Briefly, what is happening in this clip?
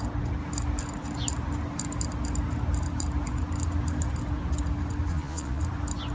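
Small metal nut and washers being handled and threaded onto a bolt by hand: many quick, light clicks and ticks. Under them runs a low steady rumble.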